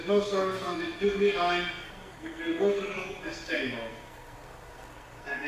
London Aldgate East Subway station, waiting for the train
Poplar, Greater London, UK, 2 October 2010, 10:30